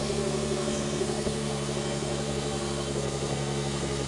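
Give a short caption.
2016 Infiniti QX50's 3.7-litre VQ37 V6 on its stock exhaust, muffler still fitted, cold-starting.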